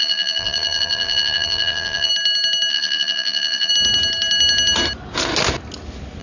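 Alarm clock ringing in a fast, steady, bell-like rattle that cuts off abruptly about four and a half seconds in, followed by a knock and a rustle.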